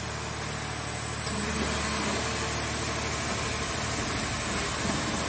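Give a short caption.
Hydraulic scrap car baler running under load as its press lids fold shut to compress a scrapped car shell.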